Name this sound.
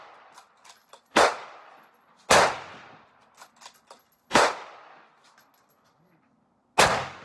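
rifle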